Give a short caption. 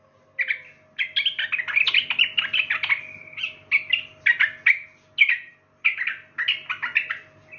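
Yellow-vented bulbul singing in bursts of rapid chattering notes.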